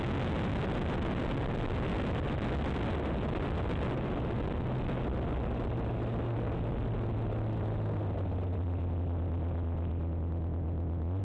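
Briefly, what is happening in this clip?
Snowmobile engine running at speed under a loud rush of wind noise on the microphone.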